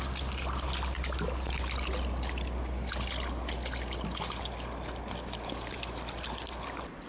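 Water splashing and trickling in and around a landing net as a freshly caught ayu is handled in the shallows, with many small irregular splashes and drips. A low rumble underneath cuts off suddenly near the end.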